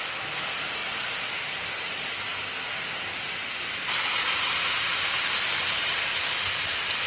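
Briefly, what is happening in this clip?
00 gauge model Bulleid Pacific locomotives running with light freight wagons: a steady whirr of the motors and wheels rolling on the track.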